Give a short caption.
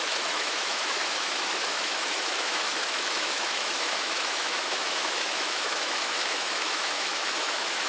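Waterfall: steady rushing water, an even hiss with no breaks.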